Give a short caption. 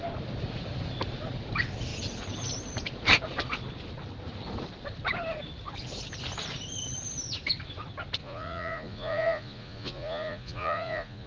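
Baby macaque crying: a run of short, repeated pitched cries.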